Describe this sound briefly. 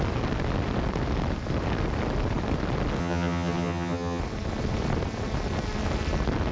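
Drone's propellers and motors whirring, heard close up from the camera riding on the drone, with a dense rushing noise of propeller wash and wind on the microphone.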